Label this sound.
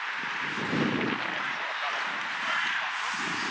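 players shouting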